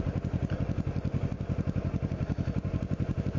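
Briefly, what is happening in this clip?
Kawasaki Ninja 650R parallel-twin engine heard from the rider's seat while riding.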